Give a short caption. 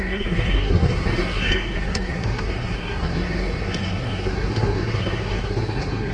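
Fire engine's siren repeating in alternating high and low tones, heard from inside the cab over the steady drone of the truck's engine on the move.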